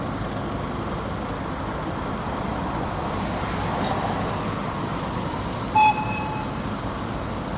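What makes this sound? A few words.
crossing signal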